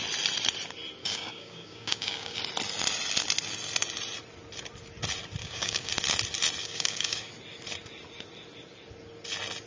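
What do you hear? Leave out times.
Electric arc welding on steel water pipe.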